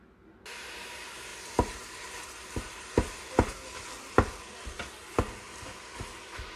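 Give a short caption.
Ground venison and Italian sausage browning in a Fissler cooker's stainless-steel pot on the sauté setting, knocked and broken up with a wooden spoon that taps against the pot over and over.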